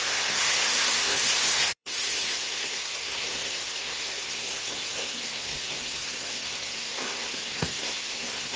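Food sizzling as it cooks: a steady hissing sizzle, broken by a sudden brief gap about two seconds in, with a few faint knocks near the end.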